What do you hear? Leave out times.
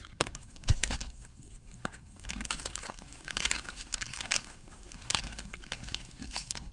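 Gym chalk squeezed and crumbled by hand: dense, irregular crunching and crackling as the blocks and powder break between the fingers, with a few louder, sharper crunches.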